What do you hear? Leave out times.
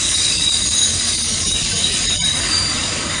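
A freight train of autorack cars rolls past with a steady low rumble.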